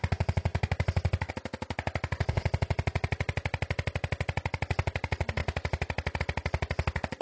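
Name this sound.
adjusting instrument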